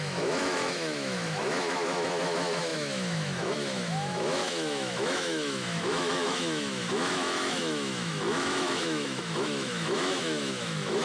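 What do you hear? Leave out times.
Ducati L-twin motorcycle engines revved over and over in quick blips.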